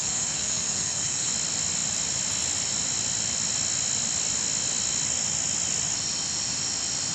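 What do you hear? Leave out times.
Evening chorus of crickets and other insects: a steady, high-pitched shrill of several layered tones.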